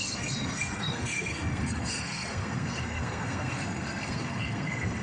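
Freight train cars rolling past at close range: a steady rumble of steel wheels on the rails, with short, faint high-pitched wheel squeals scattered through it.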